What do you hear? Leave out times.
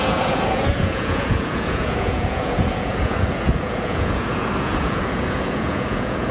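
Wind rumbling on the microphone.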